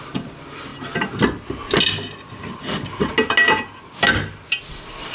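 Irregular metallic clinks and knocks of hand tools and parts against a CR-V rear differential housing as it is being worked apart by hand, about half a dozen sharp strikes with short ringing.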